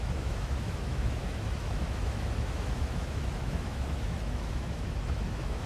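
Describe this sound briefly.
Wind buffeting the phone's microphone: a steady, loud, gusty low rumble with a hiss above it.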